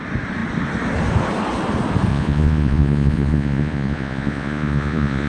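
Wind buffeting a smartphone microphone: a loud, gusting rumble of noise, heaviest in the low end.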